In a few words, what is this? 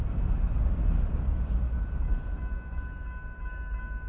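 train horn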